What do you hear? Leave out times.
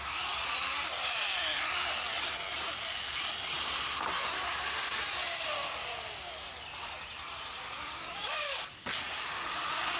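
Team Associated B5M electric 1/10 RC buggy running laps on a dirt track: its motor whine sweeps up and down in pitch with throttle and braking over the rustle of tyres on dirt.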